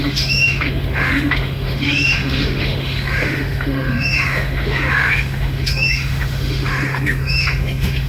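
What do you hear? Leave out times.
Many birds chirping and calling in short, overlapping notes, over a steady low hum, with a few sharp clicks.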